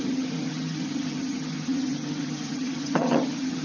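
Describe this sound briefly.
Chopped vegetables and scrambled egg sizzling in oil in a pan, a steady hiss over a steady low hum.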